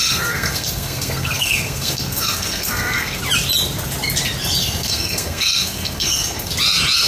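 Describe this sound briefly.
Birds calling.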